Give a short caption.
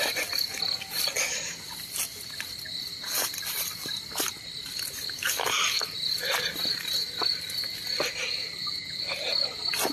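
Night insects trilling in one steady high, pulsing tone, with scattered rustles and clicks of footsteps through dry grass and stubble.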